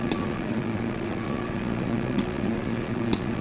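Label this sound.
computer mouse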